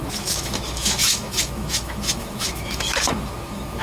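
Wooden spatula scraping and tapping fried rice from a frying pan into a ceramic pot: a run of short scrapes and clicks, with two louder knocks, about a second in and a little after three seconds, the second ringing briefly.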